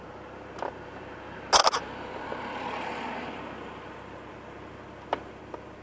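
Inside a stationary car: a cluster of sharp clicks and knocks about one and a half seconds in, then a passing vehicle's noise that swells and fades over a couple of seconds, with a few lighter clicks near the end.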